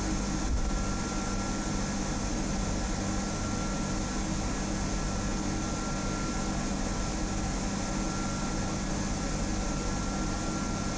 Soundscapes > Indoors
Industrial plant atmos 4 of 4
Field recording (4 of 4) of an industrial water plant containing electric pumps and water purification equipment. Recorded with Tascam DR-05